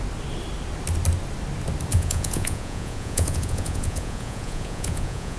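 Computer keyboard being typed on slowly: scattered single keystrokes with uneven pauses between them.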